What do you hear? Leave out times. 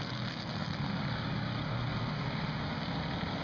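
A field of street stock race cars running laps of an oval, their engines a continuous loud drone that rises and falls in pitch again and again as cars go past.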